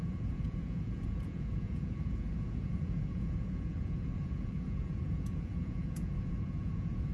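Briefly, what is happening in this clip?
Steady cabin noise inside a jet airliner on descent: a dense low rumble of engines and rushing air, with a faint steady high whine above it.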